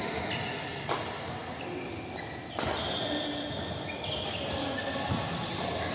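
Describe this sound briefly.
Badminton rally.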